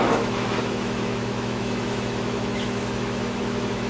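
Steady low electrical hum of room tone, with a short rustle right at the start.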